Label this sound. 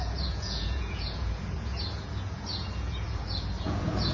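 bird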